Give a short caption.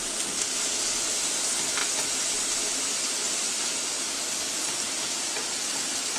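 Steaks and sliced onions sizzling steadily in a frying pan as the onions are sautéed, with a few light clicks of a metal utensil against the pan.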